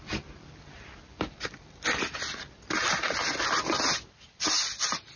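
A cardboard advent-calendar drawer pulled open with a click, then crinkly rustling and scraping of shredded paper filling as a hand rummages in it.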